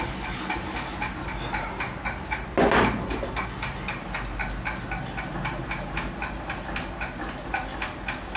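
Steady, even ticking of a clock, with one loud knock about two and a half seconds in.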